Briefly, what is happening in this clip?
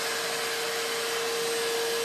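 Shop vacuum pulling suction through the vacuum former's perforated table, running with a steady, even whine.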